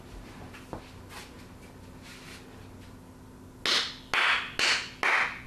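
A person clapping hands in a steady beat: five sharp claps about two a second, starting about four seconds in, after faint room noise.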